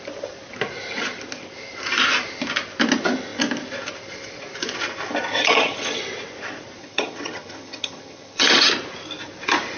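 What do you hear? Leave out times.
Irregular clicks, taps and scraping of small plastic and metal smartphone parts (the Alcatel 3C's frame, mainboard and hand tools) being handled, pried and set down on a table, with a faint steady hum underneath.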